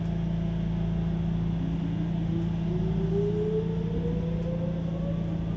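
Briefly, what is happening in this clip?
Busan Metro Line 1 subway train running, heard from inside the carriage: a steady low hum and rumble.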